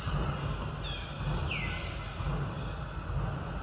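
Short high animal calls, two of them about a second and a half apart, each sweeping down in pitch and levelling off, over a steady low outdoor rumble.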